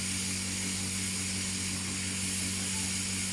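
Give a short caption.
Tenya CUT-60C plasma cutter, run on its built-in air compressor, cutting 12 mm steel plate. A steady low hum runs throughout.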